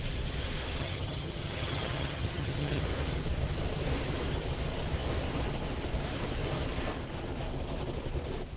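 Automatic car-wash machine washing a car, heard from inside the cabin: a loud, steady hiss of water spraying and the washer's brushes beating on the body and glass, over a low rumble. The spray cuts off sharply near the end, leaving a quieter rumble.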